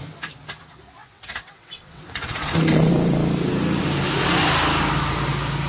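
A nearby engine running steadily, louder from about two seconds in, with a few sharp metal clicks from an adjustable wrench working the ignition coil's iron core.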